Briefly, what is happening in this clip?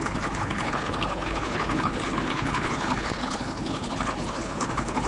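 Tractor engine running steadily under load, driving a tractor-mounted chain trencher whose digging chain chatters as it cuts through soil.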